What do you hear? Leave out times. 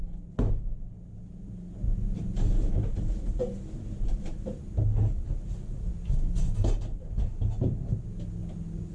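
Ratchet strap being cranked tight to pull damaged barn rafters back into line: an irregular run of clicks and knocks from the ratchet, over a steady low rumble.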